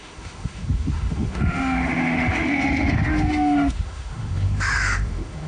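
A camel's long moaning call, starting about one and a half seconds in and lasting over two seconds, dipping slightly in pitch at the end. A short high-pitched call follows about four and a half seconds in.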